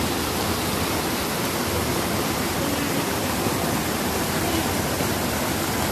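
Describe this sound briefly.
Small mountain waterfall and stream rushing steadily: a constant, even hiss of falling and flowing water.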